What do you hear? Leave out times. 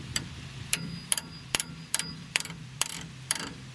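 Screwdriver tip clicking against a rusty factory brake-hose retaining clip and its thin sheet-metal bracket as it is pried at.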